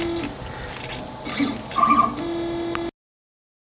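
Stepper motors of a Shapeoko CNC machine moving the gantry from one dot position to the next: short steady whines that stop and start with pauses between moves, cutting off abruptly about three seconds in.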